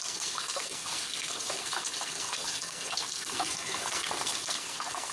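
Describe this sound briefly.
Water running and trickling, with scattered small clicks and knocks.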